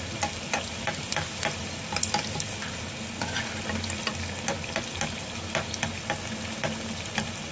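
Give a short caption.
Besan-battered potato chops (aloo chop) frying in hot oil in a pan: sizzling.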